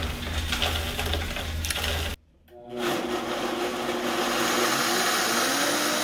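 Dried acorn meal clumps poured from a tray into a blender jar, pattering for about two seconds. After a short break, a countertop blender runs steadily, grinding the dried acorn meal into flour, and its motor tone creeps up a little near the end. The blending cuts off abruptly.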